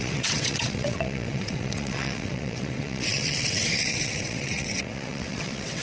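Steady low wind rumble on the microphone, with two faint clicks about half a second in and a brief rustle around the middle.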